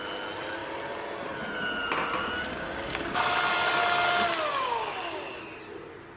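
Philips electric hand mixer beating thin chocolate cake batter, its motor giving a steady whine. About three seconds in it jumps to a louder, higher speed for a second, then is switched off and the whine falls away in pitch as the beaters spin down.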